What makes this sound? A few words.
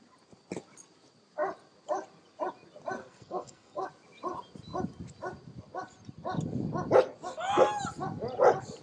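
dog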